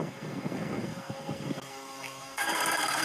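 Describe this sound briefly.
Hand chisel paring a redwood vase's wavy rim.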